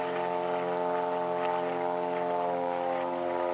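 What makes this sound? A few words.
engine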